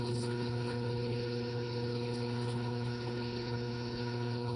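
Linear diaphragm air compressor for pond aeration running with a steady electric hum and a stack of overtones. Its outlet valves have been partly closed, so it is pumping against added back-pressure.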